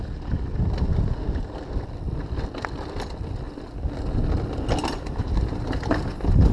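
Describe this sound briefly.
Mountain bike ridden fast over grass and cobblestones: tyres rumbling, with the chain and frame rattling and clicking over the bumps.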